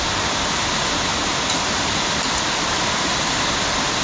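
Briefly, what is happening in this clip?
Heavy rain falling steadily, an even dense hiss, with a few faint short clicks.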